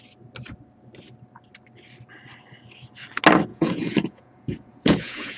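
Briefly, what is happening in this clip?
Trading cards handled and set down on a tabletop: small clicks and slides.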